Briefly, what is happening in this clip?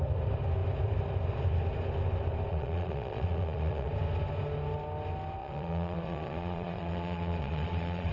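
Racing car engine heard from the open cockpit at speed.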